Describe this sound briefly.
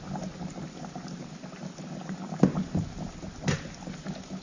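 Battered triggerfish fillet frying in hot oil in a stainless steel pot.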